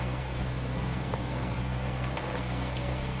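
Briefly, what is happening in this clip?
JCB JS210 tracked excavator's diesel engine running steadily under load as the machine swings and digs, with a few light knocks from the bucket and dirt.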